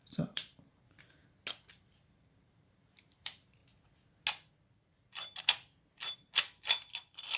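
Sharp metallic clicks and taps of a pick and tension wrench working in a Master Lock Excell 80 mm discus padlock. A few are spaced out at first, then they come thick and fast in the last few seconds, some with a faint metallic ring.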